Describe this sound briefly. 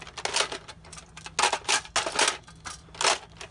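Plastic clicks and clacks of an Air Warriors Exterminator foam dart blaster, a knockoff Nerf Retaliator, being handled and reloaded.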